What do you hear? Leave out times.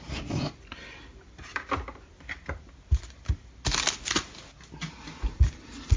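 Trading cards and foil card packs being handled and set down on a mat: scattered soft taps and shuffling rustles.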